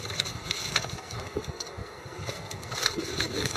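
Low wind rumble on the microphone, with a few faint metallic clicks as a propane pigtail hose's fitting is threaded by hand into a brass adapter.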